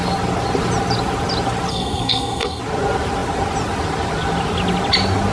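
One sharp knock a little before halfway through, with a fainter tick just before it and another near the end. Faint thin chirps of small birds sound in the background.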